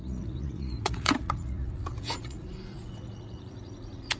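A dog drinking at a step-on paw-pedal dog water fountain: a few short wet clicks in quick runs, about a second in, about two seconds in and again near the end, over a steady low hum.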